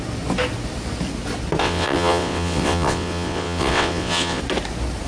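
A string of irregular clicks and knocks as a battery cable in plastic wire loom is pulled up through a pickup's engine bay, knocking against parts on the way.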